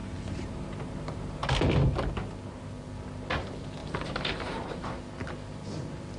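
Wooden door being opened and shut, with one heavy thunk about one and a half seconds in, then a few sharper clicks and knocks.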